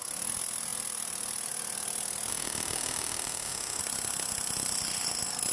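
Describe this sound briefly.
Corded rotary hammer drill with a 1-inch by 36-inch bit hammering diagonally through the asphalt road and ground toward a manhole.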